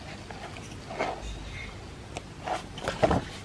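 Pages of a photobook being turned by hand: a few short paper rustles and flaps, the loudest just before the end.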